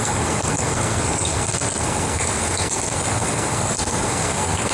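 Batter-coated onion rings frying in a skillet of hot oil: a steady sizzle with scattered small pops and crackles.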